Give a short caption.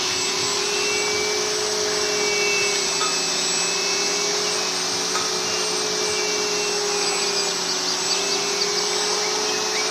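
Motor and propeller of a foam-board profile RC plane droning in flight, its pitch drifting slowly up and down as the plane circles, over a steady high hiss.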